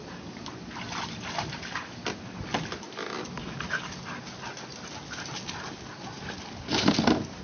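Two dogs playing rough together: scuffling with short whimpers, and one louder burst of noise about six and a half seconds in.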